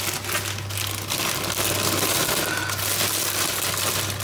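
Crinkling plastic packaging as a pack of sliced red onion is opened and its contents shaken out, the rustling busiest around the middle.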